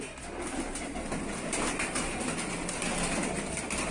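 A flock of domestic pigeons in a loft, cooing over scattered clicks and rustles as the birds move about.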